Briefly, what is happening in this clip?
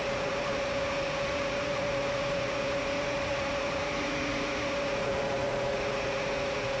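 Electric motor and propeller of an Aerobird Extreme RC plane, heard very loud from a camera riding on the plane.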